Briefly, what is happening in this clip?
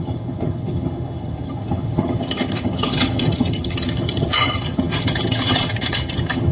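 Kitchen handling sounds while pancake batter is made in a glass bowl.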